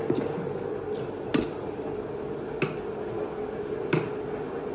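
Freshly pounded sticky mochi being scraped out of a metal bowl, with four sharp clicks about a second and a quarter apart over a steady hum.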